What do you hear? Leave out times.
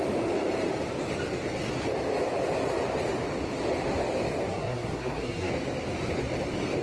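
Freight train of tank wagons hauled by a TRAXX electric locomotive approaching and passing.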